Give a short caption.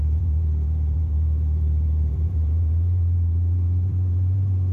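Cessna U206F's six-cylinder piston engine and propeller running at low power while taxiing on the ground, a steady low drone.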